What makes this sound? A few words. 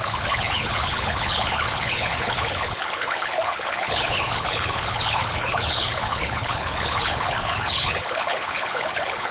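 stream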